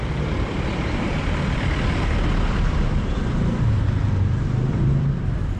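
Street traffic noise: a motor vehicle's engine running in the street under a steady rush of noise, swelling slightly partway through.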